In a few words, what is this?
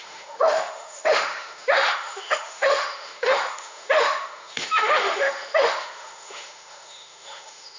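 dog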